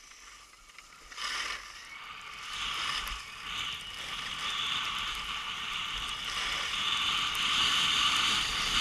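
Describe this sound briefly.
Skis hissing and scraping over groomed snow, with wind rushing past the camera, while skiing downhill.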